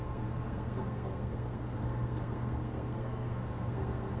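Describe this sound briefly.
A 5.25-inch floppy drive in a Compaq Portable III spinning and reading a DOS startup disk as the machine boots, giving a steady low hum.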